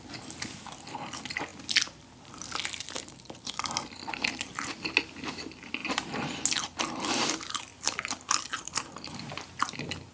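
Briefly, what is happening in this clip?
Close-miked chewing and biting of a whole combination pizza with cream-cheese crust, rolled up into one log: a dense, uneven run of short sharp clicks and smacks from the mouth and the bread.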